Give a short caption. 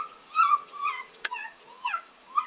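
A German Shepherd-type dog whining in a series of short, high, wavering whimpers.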